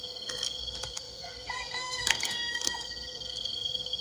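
A rooster crowing once, faint and distant, starting a little under two seconds in, over a steady high-pitched insect chorus and a few light clicks.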